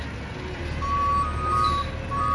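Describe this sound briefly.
Front-loading garbage truck's engine running steadily.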